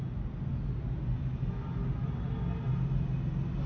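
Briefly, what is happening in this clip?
Steady low rumble and hum of outdoor city background noise, like distant traffic.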